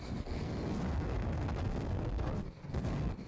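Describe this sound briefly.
Loud rushing wind buffeting the microphone of a camera riding on a descending rocket's airframe under parachute, gusting and flickering unevenly throughout.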